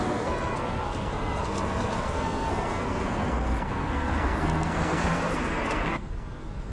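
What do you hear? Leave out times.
City road traffic: car engines and road noise at busy intersections, with wind rumble on the microphone of a moving bicycle.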